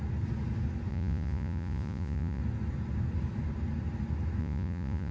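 Steady low rumble of background noise inside a car cabin, with a faint even tone above it and no separate events.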